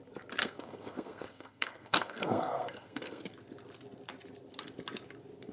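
Tangled cables and plastic plug-in power adapters being pulled out of a nylon backpack: irregular sharp clicks and clatters of plugs knocking together, with rustling of fabric and cable.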